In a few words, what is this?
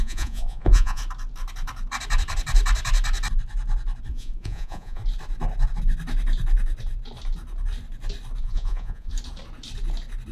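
pastel drawing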